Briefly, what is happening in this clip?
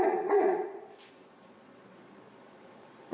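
Newfoundland dog barking in sharp, deep barks.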